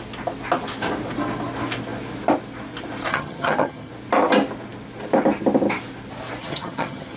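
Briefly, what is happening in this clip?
Scattered metallic clinks and knocks of a screwdriver and hardware being handled inside a wooden stereo console cabinet, a few close together near the three-quarter mark, over a faint steady low hum.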